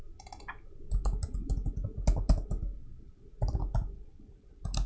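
Laptop keyboard keys clicking in irregular runs of keystrokes as a word is deleted and typed again.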